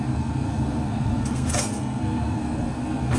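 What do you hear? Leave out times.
Wooden spatula stirring a wok of stir-fried seafood, giving scattered light clicks and a couple of short scrapes against the pan over a steady low hum.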